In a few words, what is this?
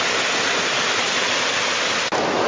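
waterfall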